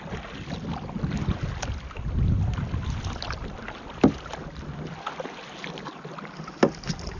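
Wind noise on the microphone while a kayak is paddled across calm water, rising and easing in gusts. Two sharp knocks, one about halfway through and one near the end.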